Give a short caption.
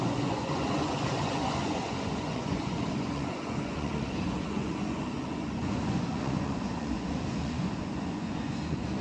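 Düwag B100S light-rail car running along an underground platform and into the tunnel: a steady rumble of wheels and running gear, echoing off the tunnel walls.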